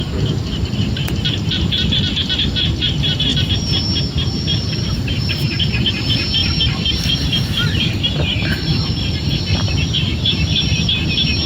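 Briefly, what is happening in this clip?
A faint chorus of frogs calling, a rapid run of pulses repeating without a break.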